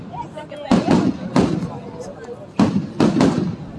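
Aerial fireworks bursting overhead: four sharp, loud bangs, about a second in, again half a second later, and a close pair near the end, with crackle between them.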